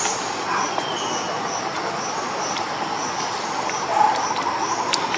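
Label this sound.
insects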